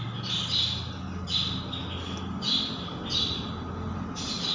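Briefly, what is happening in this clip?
A metal spoon stirring and scraping a dry fried radish mixture in an unglazed clay pot.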